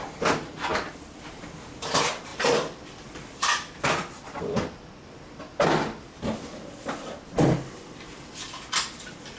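Irregular light plastic clicks and clacks from a small plastic tool case being handled and worked open, with two sharper knocks past the middle.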